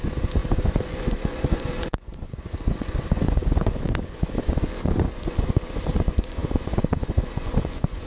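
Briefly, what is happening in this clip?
Heavy wind buffeting on the microphone of a KTM Duke motorcycle ridden at speed along a wet, flooded road, with the bike's engine running underneath.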